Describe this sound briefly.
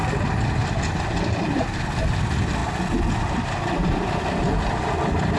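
Wheeled excavator's diesel engine running as it works, heard from a distance, over a low, uneven rumble.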